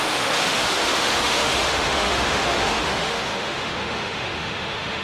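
Falcon 9 first stage's nine Merlin 1D engines at full thrust just after liftoff: a steady rushing rumble that grows duller and a little quieter from about two and a half seconds in as the rocket climbs away.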